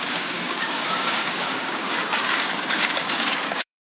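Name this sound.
leaf rustling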